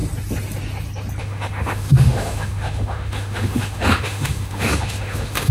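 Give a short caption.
Large dogs play-fighting: panting, with short grunts and bumps.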